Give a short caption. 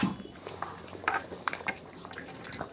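People quietly eating ice cream: scattered soft clicks and crinkles of plastic wrappers and small mouth sounds.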